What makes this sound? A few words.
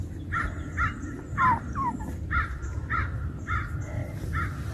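animal call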